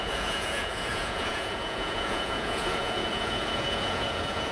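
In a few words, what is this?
freight train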